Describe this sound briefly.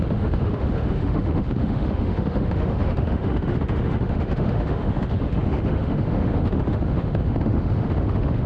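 Steady wind rush on the microphone of a moving motorcycle, with the motorcycle's engine running underneath at a constant level.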